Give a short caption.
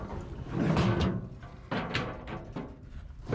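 Metal rear gate of a Big Tex rental trailer being heaved shut against a load of scrap and latched.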